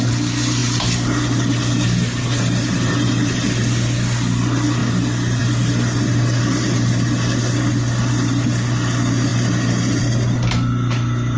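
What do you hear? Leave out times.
Kitchen sink tap running hot water to wash bacon grease down the drain.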